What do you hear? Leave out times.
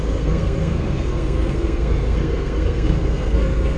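Doosan 4.5-ton forklift engine running steadily, heard from inside the driver's cab.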